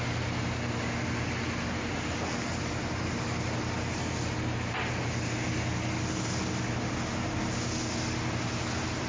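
Car wash pressure-washer wand spraying water onto the concrete floor with a steady hiss, over the constant hum of the wash's high-pressure pump. One short sharp click a little past halfway.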